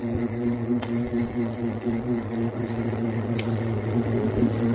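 Steady electrical hum with a faint high whine over it, and a few faint clicks.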